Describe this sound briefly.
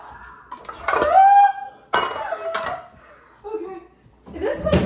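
Young women laughing and shrieking, with a sudden clatter and a couple of sharp knocks from a metal muffin pan being handled.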